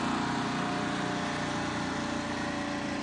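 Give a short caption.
A vehicle's engine idling with a steady beat.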